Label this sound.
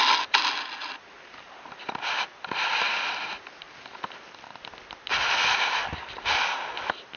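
rustling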